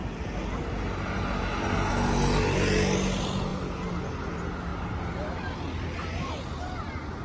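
A car passing close by on the road, its engine hum and tyre noise swelling to a peak about two and a half seconds in and then fading, over steady street traffic and crowd chatter.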